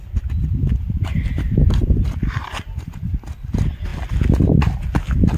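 Footsteps crunching on a gravel road, an irregular run of short steps throughout.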